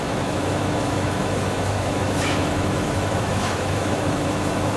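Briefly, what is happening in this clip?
Ward 10/13 capstan lathe with its 20 hp motor running under power, a steady mechanical drone of motor and headstock gearing.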